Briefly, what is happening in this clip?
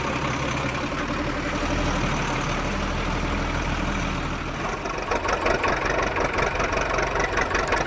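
Vehicle engine running and idling.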